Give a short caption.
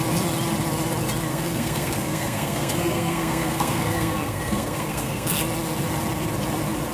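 Honey bee colony humming, heard from a microphone inside the hive among the comb: a steady low drone with a few faint scattered clicks.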